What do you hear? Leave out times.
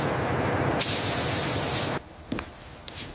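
Spray gun hissing as paint is sprayed in long passes, with a few short breaks.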